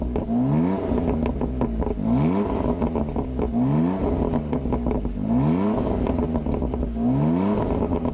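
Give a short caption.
Sports car exhausts revved in turn, the Audi RS3's five-cylinder and the BMW M2 Competition's straight-six.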